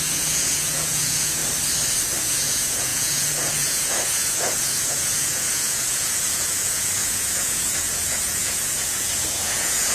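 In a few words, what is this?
spray gun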